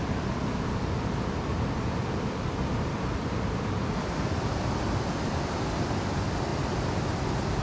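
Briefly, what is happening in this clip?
Steady rush of a river running over rocky rapids.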